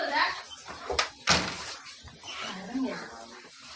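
Indistinct voices of young women talking in a small room, with two sharp knocks close together about one and a half seconds in.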